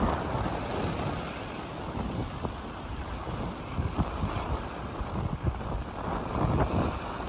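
Wind rumbling on the microphone over the steady wash of ocean surf.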